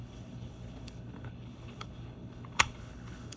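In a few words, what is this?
computer mouse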